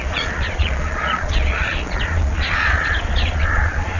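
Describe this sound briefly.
Crows cawing faintly in the distance, many short calls one after another.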